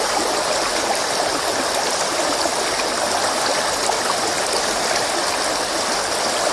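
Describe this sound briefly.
Shallow stream running over rocks and pebbles close by, a steady rush of water with fine splashing and gurgling.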